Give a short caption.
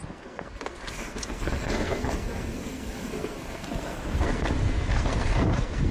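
Wind buffeting the camera microphone together with the tyre and trail noise of a mountain bike descending a dirt trail, with rattling knocks from the bike over bumps.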